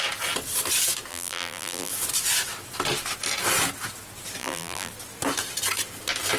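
A bone folder rubbed along the score lines of a cardstock box template, making short irregular scraping strokes as it is drawn over the paper, with paper rustling as the card is turned. Two sharper clicks come about four and five seconds in.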